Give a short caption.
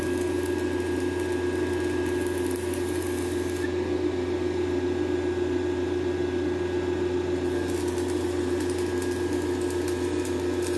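Engine-driven welding generator running steadily, with the crackle of a stick-welding arc over its engine hum.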